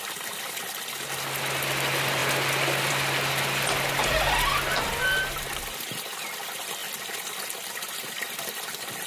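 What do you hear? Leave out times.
Steady trickle of running water.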